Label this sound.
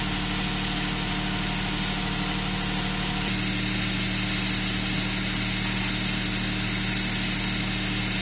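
machine hum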